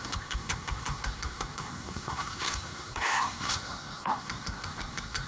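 Chef's knife rapidly mincing garlic on a cutting board: a quick, even run of blade taps, about six a second. About three seconds in comes a brief scrape, then one sharper knock.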